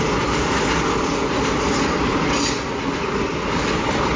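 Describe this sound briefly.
Express passenger train's coaches rushing past at speed, with a steady clatter and rumble of wheels over the rails and occasional sharp clanks.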